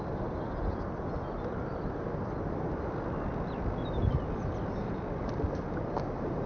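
Steady outdoor rushing background noise with scattered short, high bird chirps, and a sharp click or two near the end.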